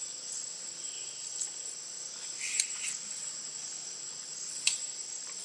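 Steady high-pitched insect drone, with a few sharp clicks, the loudest about two and a half and four and a half seconds in.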